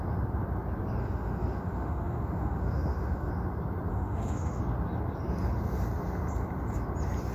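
Steady low rumble of outdoor noise on a phone microphone, with a few faint, short, high bird chirps scattered through it.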